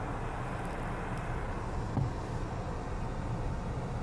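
A 2021 Volkswagen Jetta idling, a steady low hum heard from inside the cabin, with one short knock about two seconds in.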